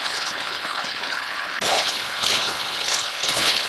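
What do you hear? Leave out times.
Water snails in their shells frying with a steady sizzle in a hot iron kadhai.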